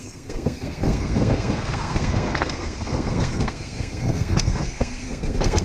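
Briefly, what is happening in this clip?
Mountain bike riding fast down a dirt trail: steady wind rumble on the microphone and tyre noise, broken by many sharp knocks and rattles from the bike over bumps.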